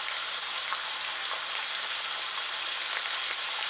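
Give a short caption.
Unsmoked back bacon sizzling steadily in a carbon steel frying pan, with a dense patter of small crackles and spits.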